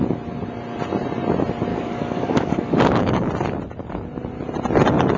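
Motorboat under way: a steady engine drone with the rush of water along the hull and wind on the microphone, surging louder twice as the boat hits the chop.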